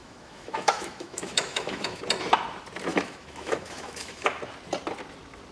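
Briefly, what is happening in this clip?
Car wiring harness and its plastic connectors being handled in the engine bay.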